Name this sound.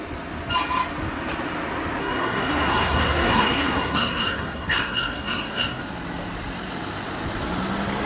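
ambulance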